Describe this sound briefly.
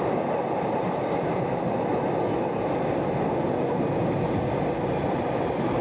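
Long rake of bogie aggregate hopper wagons of a stone train rolling past close by at speed: a loud, steady running noise of steel wheels on rail.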